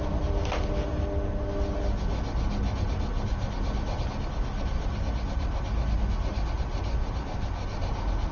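Green Prismacolor coloured pencil rubbing across paper in quick, repeated shading strokes, a soft scratchy sound. A sharp click just under a second in.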